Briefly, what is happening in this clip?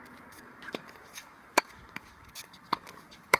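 Tennis balls struck by rackets in a volley drill on a hard court.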